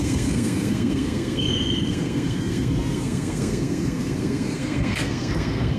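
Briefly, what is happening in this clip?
Indian Railways passenger coaches running along the track, a steady low rumble of wheels on rail.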